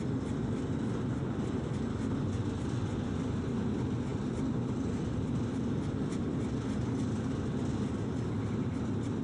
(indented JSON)
{
  "title": "Remix Cement, Thames and Medway Canal, Gravesend, UK - Cement Works at Night",
  "date": "2021-06-05 22:30:00",
  "description": "Remix Cement works ticking over, accompanied by some frogs and other wildlife, and a couple of trains.",
  "latitude": "51.44",
  "longitude": "0.40",
  "altitude": "3",
  "timezone": "Europe/London"
}